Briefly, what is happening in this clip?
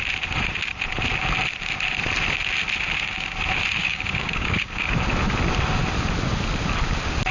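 Wind buffeting the microphone of a camera carried down a snowy slope: a rough rumble with irregular crackles.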